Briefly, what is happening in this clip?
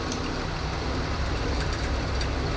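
Fuel-injected 427 big-block V8 of a 1969 Chevrolet C60 dump truck running steadily with a low, even drone as the truck rolls along a dirt track.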